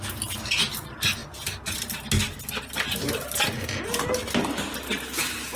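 A pug's claws clicking and scrabbling on a tiled floor as it runs and spins, with a few louder knocks, the loudest about two and a half and four and a half seconds in.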